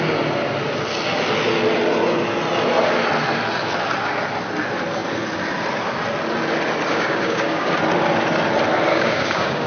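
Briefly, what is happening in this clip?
OO gauge model train running along the layout's track: a steady mechanical running noise of wheels on rail with a faint hum.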